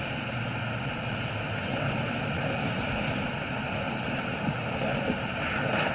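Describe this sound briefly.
Steady street background noise of traffic passing on a busy road, a continuous rumbling hiss with no single event standing out.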